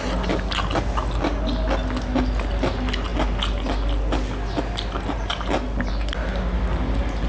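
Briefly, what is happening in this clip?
Close-miked eating of rice and curry by hand: chewing with many short, irregular wet clicks and smacks, over a faint steady low hum.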